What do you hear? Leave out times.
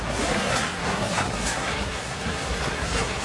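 Train running on the line: a steady rumble of wheels on rails with irregular clicks and clatter from the wheels over the track.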